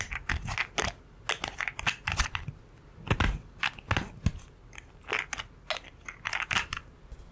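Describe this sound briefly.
Plastic bottle's screw cap being twisted open and closed over and over: runs of quick clicks and scratchy crackling.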